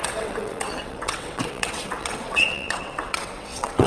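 Table tennis rally: the celluloid ball clicks sharply and irregularly off the bats and the table, with a brief high squeak about two-thirds of the way through.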